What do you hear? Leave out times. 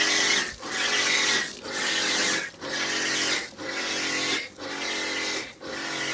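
Pressure washer spraying snow foam through a foam lance.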